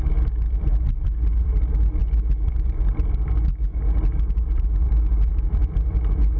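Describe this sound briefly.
Wind buffeting a GoPro Hero 3's microphone on a moving bicycle: a loud, steady low rumble.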